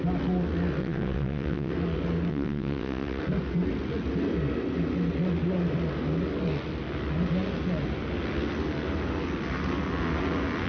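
Several 450-class motocross bikes racing past, their engines revving up and down over and over through the jumps and corners.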